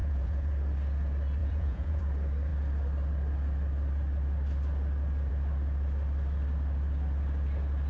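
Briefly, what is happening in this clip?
Loud, steady low drone of the RoRo ferry's running engine machinery, heard inside its enclosed car deck.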